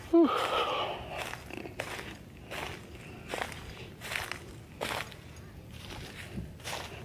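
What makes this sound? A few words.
footsteps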